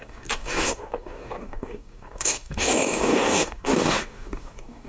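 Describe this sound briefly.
Spaghetti in tomato sauce slurped loudly off chopsticks.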